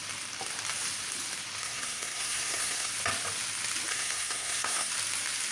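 Chopped onions and green peppers sizzling steadily in oil in a frying pan while being stirred with a wooden spoon, with a few faint scrapes and one sharper click about three seconds in. The vegetables are being lightly sautéed, just until soft.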